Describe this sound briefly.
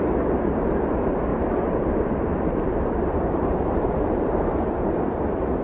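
A tornado's steady roar of wind at close range: an even rushing noise that does not let up.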